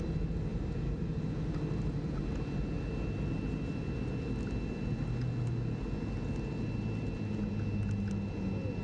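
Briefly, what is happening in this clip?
Cabin noise of a McDonnell Douglas MD-80 rolling on the ground after landing: a steady low rumble with the drone of its rear-mounted Pratt & Whitney JT8D turbofans and a thin steady whine.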